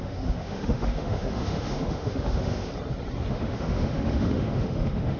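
Wind buffeting the microphone over a passing deck boat's Mercury outboard motor and the rush of its wake through the water.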